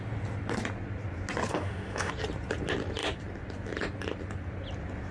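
Rooster pecking at spaghetti in a plastic pasta bag: irregular sharp beak pecks and crackles of the bag, the two loudest close together near the middle.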